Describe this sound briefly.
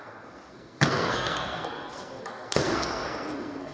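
Table tennis rallies: the ball clicking sharply off the players' bats and bouncing on the table in runs of quick ticks, with pauses between points.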